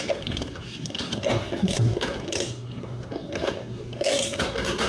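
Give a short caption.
Hand ratchet wrench clicking in five or six short runs of rapid clicks as it is swung back and forth, backing out a bolt on an engine's intake.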